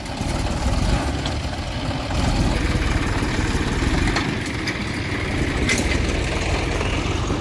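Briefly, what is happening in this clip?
Tractor diesel engine running steadily as it pulls an empty tipping trailer over rough, muddy ground, with a few knocks and rattles from the trailer.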